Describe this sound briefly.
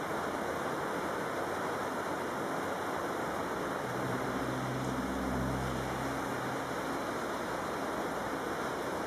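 Heavy tropical downpour: a steady, even hiss of rain falling on the street, grass and canal.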